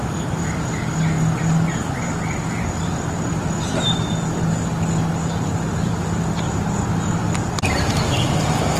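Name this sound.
outdoor ambience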